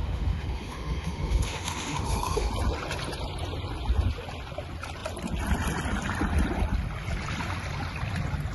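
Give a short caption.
Wind rumbling on the microphone, with small waves washing against a rocky shore.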